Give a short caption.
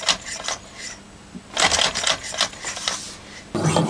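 Small half-rhombic-drive Stirling engine: a few irregular clicks and knocks as it is turned over by hand.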